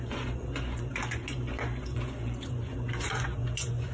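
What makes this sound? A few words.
room hum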